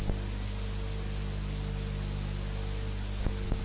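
A steady low electrical hum, with sharp clicks breaking through it: one just after the start and a quick run of four near the end.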